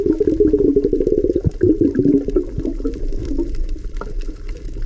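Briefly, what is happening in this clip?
Muffled underwater sound of the sea as heard by a submerged camera.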